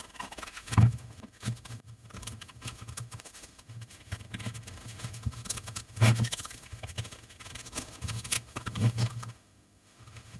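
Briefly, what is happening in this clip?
Hands handling and fitting the cell stack of an 18 V NiMH cordless-tool battery pack into its plastic housing: scattered plastic clicks, taps and rubbing.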